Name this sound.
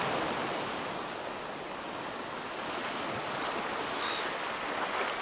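ocean waves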